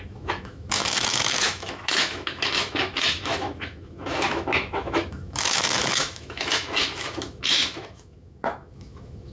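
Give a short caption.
A deck of tarot cards being shuffled by hand.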